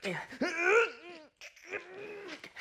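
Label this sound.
human voice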